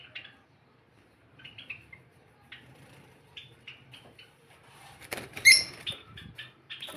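Caged lovebirds and Java sparrows chirping in short, high calls, with one loud shrill squawk about five seconds in, amid a brief rustle.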